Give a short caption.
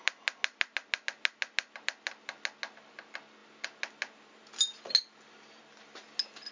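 Brass hammer tapping steel clamp blanks down in a milling vise, seating them on the parallels.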